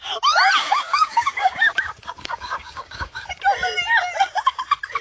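Women squealing, shrieking and laughing with excitement in high, swooping voices, with a few breathless exclamations mixed in.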